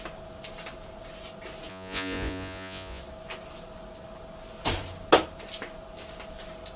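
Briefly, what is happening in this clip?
Someone rummaging in a workshop to find a meter: scattered light clicks, a short rustle.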